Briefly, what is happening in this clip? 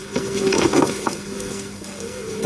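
Scattered clicks and knocks of a screwdriver on a hose clip and rubber intake boot as an air filter box is worked into place on a Honda XL125S.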